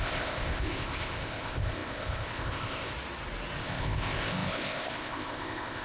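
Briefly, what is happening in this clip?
Cars passing one after another on a wet road. Each pass is a hiss of tyres on water that swells and fades away, several times.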